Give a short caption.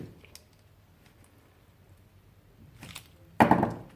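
Tools handled on a woven table mat: a few dull knocks and clicks as a utility knife is set down and a metal pick taken up.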